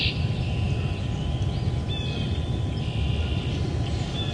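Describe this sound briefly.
A continuous wetland chorus of many short, high-pitched calls and chirps.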